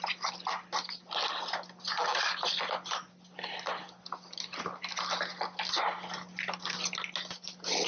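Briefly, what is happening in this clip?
Hands working a motorcycle wiring harness into place: rustling and clicking of plastic connectors and wires, with short rasps of nylon zip ties being pulled tight. A steady low hum runs underneath.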